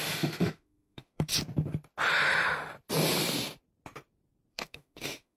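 A man breathing hard and sniffing in several long breathy gusts while holding back tears, then a few faint mouth clicks.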